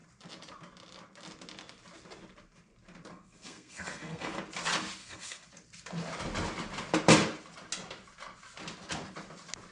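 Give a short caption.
Hand work on the rear of a snowmobile: irregular knocks, clicks and rustles of the plastic tail section, tank and wiring being fitted.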